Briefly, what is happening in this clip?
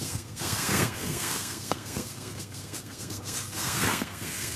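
Hands rubbing and stroking a leg through stretchy leggings fabric during a massage: soft, repeated swishing strokes.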